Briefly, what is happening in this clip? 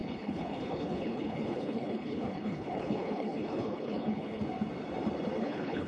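Container freight train rolling past close by, its wagon wheels clattering over the rail joints in a loud, steady rumble.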